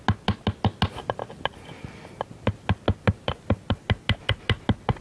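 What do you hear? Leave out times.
A hard stone tapping a salt rock on a sandstone slab to chip off salt.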